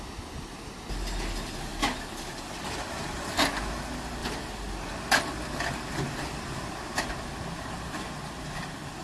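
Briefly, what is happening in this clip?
Swollen, muddy floodwater rushing across a road ford, with the engines of a bus and a truck driving through the water.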